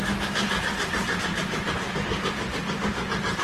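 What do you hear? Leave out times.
Steam locomotive passing with a train of coaches.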